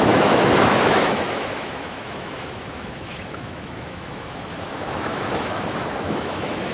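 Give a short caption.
Ocean surf.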